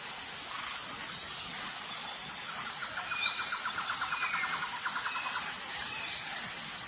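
Forest ambience: birds chirping, with a rapid run of quick repeated notes from about two and a half seconds in that lasts a few seconds, over a steady high-pitched insect buzz.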